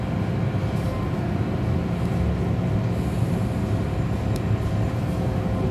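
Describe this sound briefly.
MTR Island Line M-Train electric multiple unit pulling out of a station, heard from inside the carriage.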